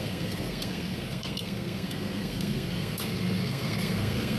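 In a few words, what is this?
vehicle engine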